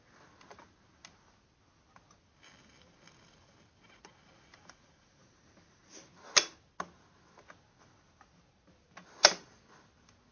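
Scattered light mechanical clicks and handling noise as a chainsaw's two-stroke engine is turned over slowly by hand, with two sharp clicks, one about six seconds in and one about nine seconds in.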